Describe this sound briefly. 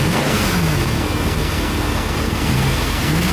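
Nissan R35 GT-R's twin-turbo 3.8-litre V6 revved while the car stands still.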